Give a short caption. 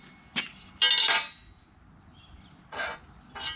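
Metal speed square being set down and shifted on a thick steel plate: several sharp clinks with a short ring.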